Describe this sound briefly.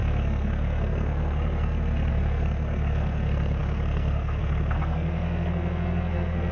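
Bobcat T770 compact track loader's diesel engine running steadily.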